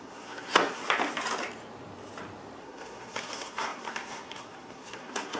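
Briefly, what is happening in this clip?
Clear rigid plastic clamshell packaging being pried open and handled, with irregular crackles and clacks, loudest in a few short clusters.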